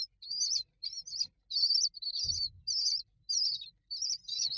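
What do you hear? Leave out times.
Common myna nestlings begging for food.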